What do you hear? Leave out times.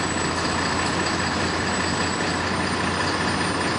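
Cabin noise of a LiAZ-5292.22 city bus underway: its diesel engine and drivetrain run with a steady hum under the road and rattle noise.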